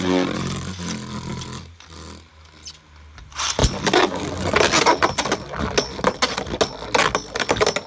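Two Beyblade Burst spinning tops are launched into a clear plastic stadium and spin with a whir. From about halfway they clash over and over against each other and the stadium wall in rapid, sharp clicking hits and scrapes.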